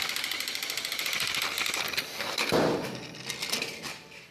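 Battery-powered toy train's motor and gears running loudly right at the microphone: a fast, even clicking whirr that starts suddenly, with a heavier knock about halfway through, then fading near the end.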